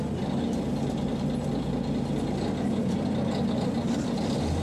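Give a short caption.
Diesel railcar engine running as the train rolls slowly, heard from inside the passenger cabin.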